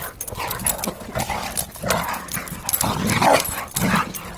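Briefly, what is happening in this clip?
Two dogs at rough play, barking and yipping now and then among irregular knocks and scuffles.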